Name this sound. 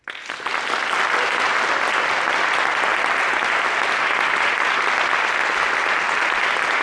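applause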